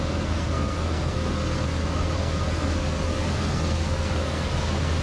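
Small outboard motor running steadily on a dinghy under way, with a rush of water and wind over it; the motor's low hum drops away near the end.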